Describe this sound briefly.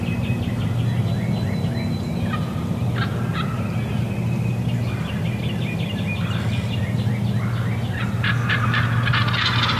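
Eastern wild turkey gobbler gobbling several times.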